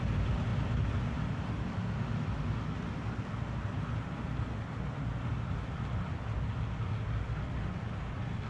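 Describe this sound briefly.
Model trains running on the layout's track: a steady running noise of wheels on the rails and the motors.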